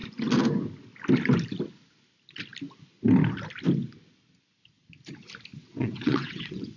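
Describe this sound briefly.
Oars of a small rowing boat dipping and pulling through lake water.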